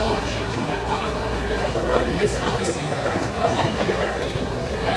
Busy Dinner in the Street Conversation sounds in Lisbon Portugal
Recorded this from my 2nd floor balcony in Lisbon, Portugal. It closely overlooked a small street in which restaurants had set up outside dining. Many people were out this evening, eating, talking and laughing.
Dinner, night, conversation, Lisbon, nighttime, balcony, outside, laughing, plates, Portugal, talking, busy, street, silverware